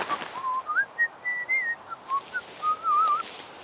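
A person whistling a wandering tune, with notes sliding up and down and a short warbling trill near the end, while fabric rustles as it is handled.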